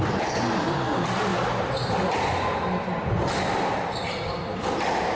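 Squash rally: the ball is struck by racquets and smacks off the court walls about once a second, with the players' shoes squeaking on the wooden court floor, echoing in the hall.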